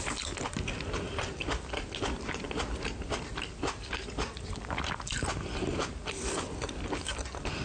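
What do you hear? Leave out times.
Close-miked eating: chewing with many sharp crunches of crisp fried food.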